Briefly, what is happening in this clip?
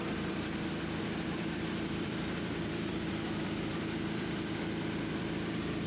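Motorboat engine running steadily under way, heard from aboard as an even drone with a constant hiss of wind and water.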